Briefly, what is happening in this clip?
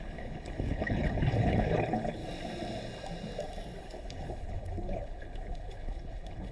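Scuba diver's exhaled bubbles from the regulator, heard underwater through a GoPro housing.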